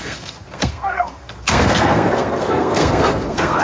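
A couple of sharp knocks, then a sudden loud burst of noise a little under halfway through that carries on, rough and sustained, almost to the end.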